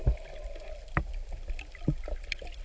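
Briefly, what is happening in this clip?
Underwater sound through a camera housing: scattered sharp clicks and knocks with a faint hum coming and going.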